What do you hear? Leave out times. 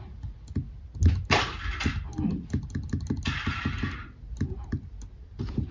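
Laptop keys tapped repeatedly on a MacBook Air keyboard: light, quick clicks.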